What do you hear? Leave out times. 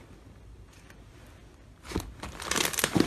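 Thick green slime being pressed and stretched by hand, making dense crackling and popping clicks as air pockets in it are squeezed.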